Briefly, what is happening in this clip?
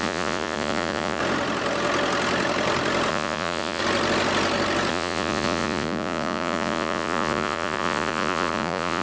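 Farm tractor engine running steadily, its note changing a few times as engine speed or load shifts.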